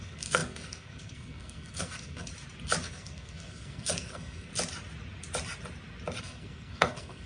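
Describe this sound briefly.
Cleaver-style kitchen knife chopping green vegetable stalks on a wooden chopping board.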